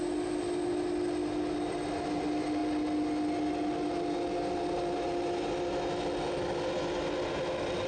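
Boeing 747-400F jet engines running loud and steady, a dense rumble with a strong whine that slowly drops a little in pitch.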